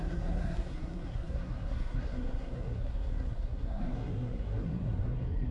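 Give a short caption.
Volkswagen Beetle race car's engine heard from inside the cabin under hard driving, its pitch repeatedly rising as it revs up and dropping sharply at each gear change or lift.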